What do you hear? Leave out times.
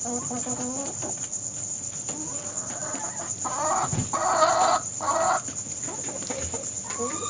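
Chickens clucking on and off, with a steady high-pitched insect drone behind.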